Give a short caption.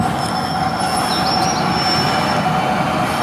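EN57AL electric multiple unit, three sets coupled, running at the platform: a steady rumble and hum.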